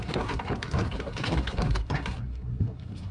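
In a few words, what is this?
knocking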